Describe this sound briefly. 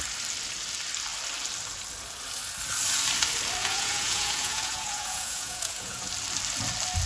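Beef pieces with onion and ginger-garlic paste sizzling as they fry in hot mustard oil in a wok, stirred with a silicone spatula.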